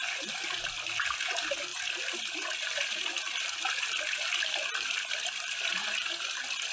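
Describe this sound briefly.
Water splashing steadily down the tiers of a tiered garden fountain into its basins, a continuous even patter.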